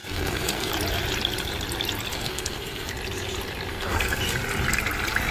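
Water from a pump-fed 'magic tap' fountain falling in a thin stream onto pebbles in a bowl, a steady splashing trickle, briefly louder at the very start.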